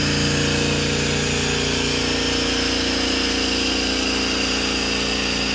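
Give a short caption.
Tanabe H-74 two-stage, water-cooled marine air compressor running on its electric motor, a steady mechanical hum.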